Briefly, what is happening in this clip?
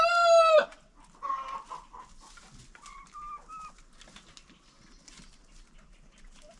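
Roosters crowing.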